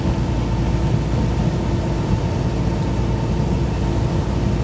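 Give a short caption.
Steady engine and tyre noise heard from inside a vehicle's cab cruising at highway speed, an even low rumble that holds throughout.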